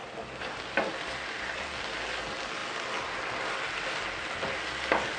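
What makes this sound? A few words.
frying food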